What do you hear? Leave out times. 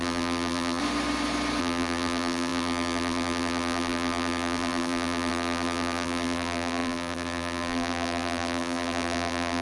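Boat engine running steadily.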